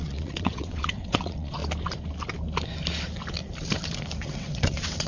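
Footsteps crunching on dry leaves and twigs: irregular crackles and snaps over a low steady hum.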